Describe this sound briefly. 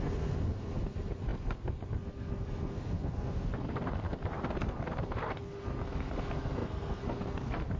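Outboard motor of a rigid inflatable boat running steadily at speed, a constant drone under heavy wind buffeting on the microphone. Water rushes and slaps against the hull.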